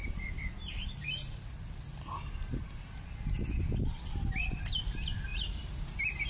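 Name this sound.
bird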